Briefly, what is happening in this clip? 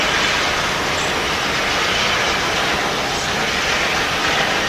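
Steam train running away into the distance, the noise of its wheels on the track and its steam hiss fading steadily.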